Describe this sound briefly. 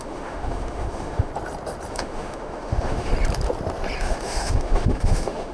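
Spinning reel being cranked and handled while a hooked Chinook salmon pulls on light tackle, over a steady rush of river water.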